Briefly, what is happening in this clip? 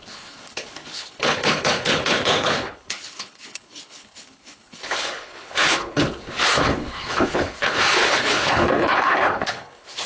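Carpentry and fitting-out work on wood: boards knocked, rubbed and scraped into place.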